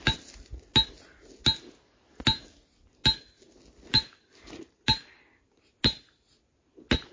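Hammer striking the head of a steel trap stake, driving it into hard clay ground: nine sharp metallic clinks, a little under one a second, spaced slightly further apart towards the end.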